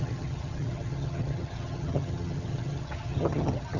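Mitsubishi Lancer Evolution V's turbocharged four-cylinder running steadily near idle as the car crawls forward at a slow-drag pace.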